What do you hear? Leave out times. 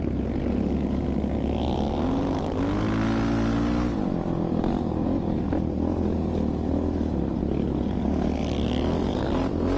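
2019 Yamaha Raptor 700R ATV's single-cylinder four-stroke engine under way on a dirt trail, its pitch climbing and dropping over and over as the throttle is worked.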